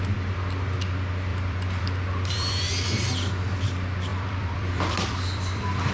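Small hand screwdriver working screws on a plastic drone frame, with faint clicks over a steady low hum. A brief high whir comes near the middle, and about four and a half seconds in there is a sharp tap as the screwdriver is set down on the cutting mat.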